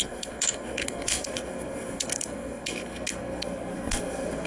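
Metal hand tools, sockets and a ratchet, clinking and clicking as they are handled and picked out of a tool tray: a dozen or so irregular light clinks, with two sharper knocks about a second in and near the end.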